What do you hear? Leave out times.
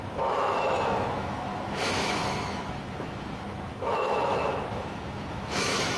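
Heavy breathing of a man straining through dumbbell shoulder presses.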